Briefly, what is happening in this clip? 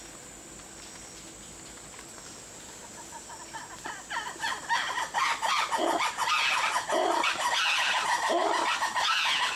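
Black-and-white ruffed lemurs calling in a loud chorus of rapid, pulsing cackles.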